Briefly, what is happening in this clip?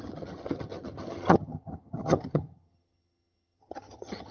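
A cardboard product box and its inner cardboard tray being opened and handled.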